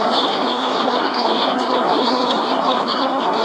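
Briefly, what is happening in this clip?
A flock of Eurasian tree sparrows chirping constantly, many short calls overlapping into a steady chatter, over a steady low background noise.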